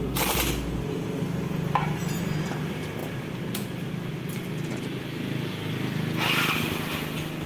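A short burst from an impact wrench about half a second in. About six seconds in, the electric starter of a carburettor Yamaha Mio scooter is pressed and its single-cylinder engine cranks and starts, a sign that the repaired starter now engages the pulley instead of slipping.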